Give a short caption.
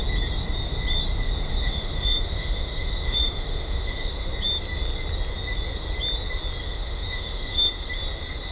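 Chorus of Jamaican treefrogs.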